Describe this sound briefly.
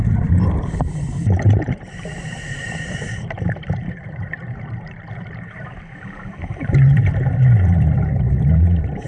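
A diver breathing through a scuba regulator underwater: short hissing inhalations alternating with bubbling exhalations, about three breath cycles.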